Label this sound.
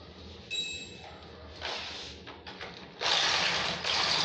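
electric drill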